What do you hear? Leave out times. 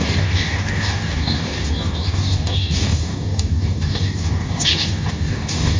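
Newborn Shih Tzu puppies nursing.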